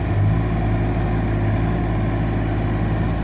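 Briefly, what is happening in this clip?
Bobcat S450 skid steer's diesel engine running as the machine drives and works its loader.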